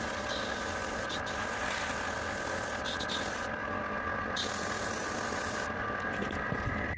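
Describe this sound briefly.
Airbrush compressor running with a steady hum while the airbrush sprays paint with a faint hiss.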